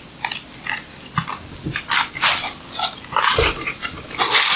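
Rustling and scraping of the packaging around a boxed picture frame as it is handled and opened: a string of short, soft scuffs, one low knock a little past halfway, and the loudest rustle near the end.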